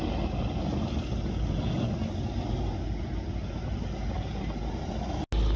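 Engines of offshore performance powerboats rumbling steadily as the boats run slowly through the channel. Near the end the sound cuts out for an instant and comes back louder and deeper as a boat passes close.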